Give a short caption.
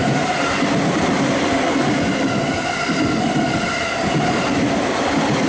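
JR Freight container train passing.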